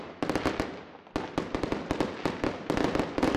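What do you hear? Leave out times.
Aerial fireworks display.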